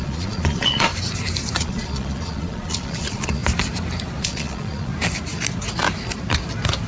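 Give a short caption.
Handling noise from a foam underlayment sample being gripped and rubbed by fingers against a metal ruler: scattered small clicks and scrapes.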